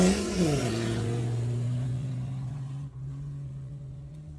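Diesel pickup engine heard from inside the cab, coming off high revs as its pitch drops sharply within the first second, then running at a steady lower speed that slowly fades.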